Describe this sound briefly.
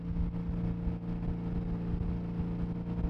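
Vintage ski boat's Ford 302 V8 running hard under way, a steady engine note over rushing wind and water.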